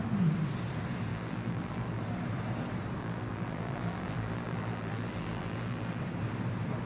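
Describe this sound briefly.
Several 1/10-scale electric RC touring cars lapping a carpet track: high-pitched electric motor whines rise and fall again and again as the cars accelerate and brake, over a steady hiss.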